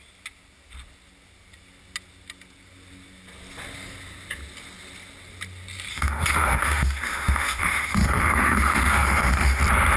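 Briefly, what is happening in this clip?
Skis running over packed snow, picked up by a camera mounted on the ski boot: a loud, steady scraping rumble with wind on the microphone.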